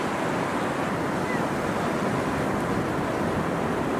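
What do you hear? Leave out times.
Pacific Ocean surf washing steadily onto a flat sand beach, a continuous rushing noise, with some wind noise on the microphone.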